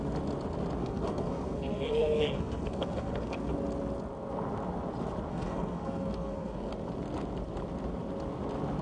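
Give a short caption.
Mitsubishi Lancer Evolution X engine and tyre noise heard inside the cabin while the car is driven on a snow-covered track, with a continuous rumble and an engine note that rises and falls.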